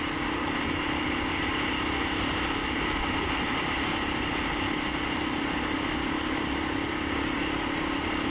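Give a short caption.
Honda ATC 250ES Big Red three-wheeler's air-cooled single-cylinder four-stroke engine running steadily as it is ridden, heard from the rider's helmet.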